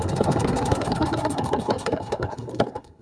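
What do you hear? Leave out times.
Small single-cylinder two-stroke Maytag engine running steadily with a rapid popping firing beat.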